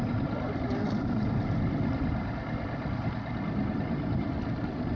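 A boat motor running steadily with a low rumble.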